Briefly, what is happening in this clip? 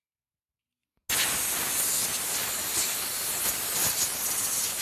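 Compressed-air blow gun on a compressor hose blowing dust out of a desktop computer case: a loud, even hiss of air.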